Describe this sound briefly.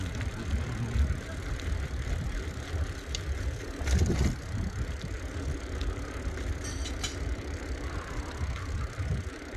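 Wind buffeting a phone's microphone: an uneven, gusty low rumble with a few faint clicks.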